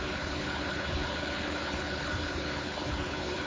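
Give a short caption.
Steady mechanical hum of a fuel dispenser's pump running.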